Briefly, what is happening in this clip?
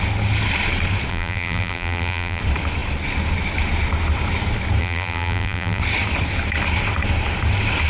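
Sailing yacht under way: a steady rush of water along the hull with wind buffeting the microphone as a low rumble.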